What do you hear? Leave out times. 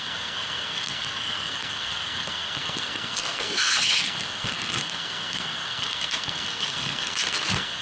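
Hands handling and picking at the packaging of a DVD box set.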